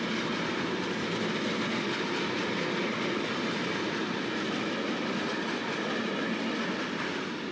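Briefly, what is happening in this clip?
Intermodal freight train of container and swap-body flat wagons rolling past at speed, a steady noise of steel wheels on the rails.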